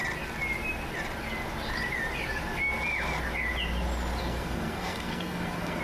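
Birds chirping in the background: a string of short, quick chirps that slide up and down in pitch, over a faint low rumble.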